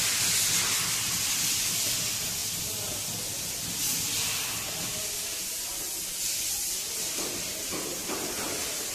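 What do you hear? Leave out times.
Steady hissing workshop background noise.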